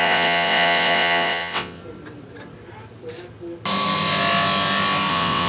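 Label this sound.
bench grinder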